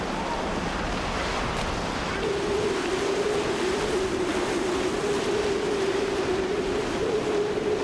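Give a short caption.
Outboard-powered boats running at speed through choppy surf, with waves and wind on the microphone throughout.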